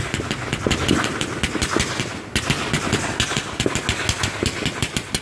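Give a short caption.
Multi-shot consumer fireworks cake firing at close range.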